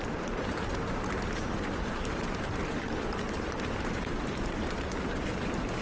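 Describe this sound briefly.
Steady rain falling in a forest: an even hiss with scattered, irregular drop ticks over a low rumble.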